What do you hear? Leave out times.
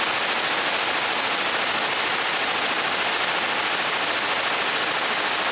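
Suppressed 5.56 mm M249 light machine gun firing sustained full-auto bursts, the suppressor glowing red-hot and breaking apart under the continuous fire.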